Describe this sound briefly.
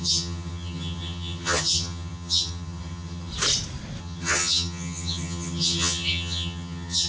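Hand-cutting grass and weeds with a long blade.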